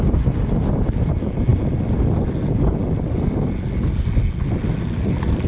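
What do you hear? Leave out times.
Wind buffeting a ride-mounted camera's microphone while a mountain bike rolls down a dirt trail, with the tyres rumbling over the ground and frequent short knocks and rattles as the bike goes over bumps.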